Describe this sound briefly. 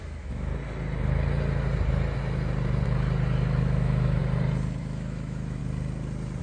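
Amphibious ATV's engine running as it drives through the water, with the splash of its wake.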